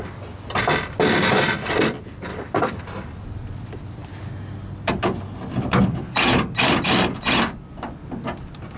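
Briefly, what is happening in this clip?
A cordless drill running in two short bursts.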